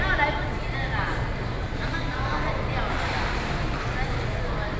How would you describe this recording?
in the Station hall, Sony PCM D50 + Soundman OKM II